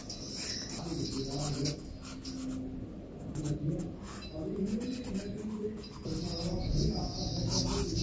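Wooden graphite pencil scratching on sketchbook paper in short, repeated drawing strokes, with a brief pause about three seconds in.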